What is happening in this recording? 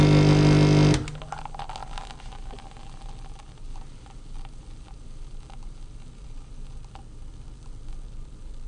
Espresso Coffee Machine